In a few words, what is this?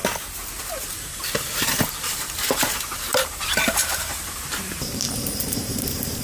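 wood fire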